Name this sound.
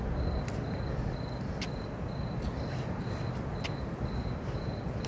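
cricket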